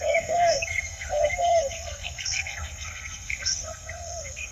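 A dove cooing in short, arched, repeated notes, several in pairs during the first two seconds and fainter and sparser after, with small birds chirping higher up.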